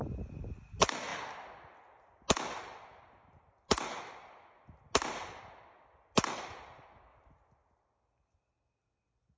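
Five handgun shots fired at a steady pace, about one every 1.3 seconds, each sharp crack followed by an echo fading over about a second. Wind buffets the microphone before the first shot.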